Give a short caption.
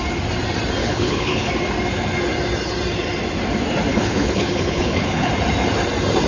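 Freight train's double-stack container well cars rolling past at close range: a steady rumble of steel wheels on rail.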